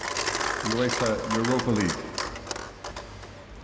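Small plastic draw balls clicking against one another and the bowl as one is picked out and handled: a rapid run of light clicks over the first three seconds, thinning out near the end. A man's voice is heard briefly in the middle.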